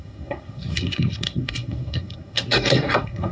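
Light clicks and taps of small diecast cars being handled against a wooden shelf, in two short clusters, about half a second in and about two and a half seconds in.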